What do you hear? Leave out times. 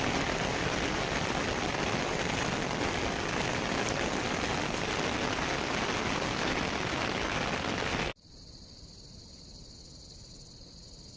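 Steady rain falling.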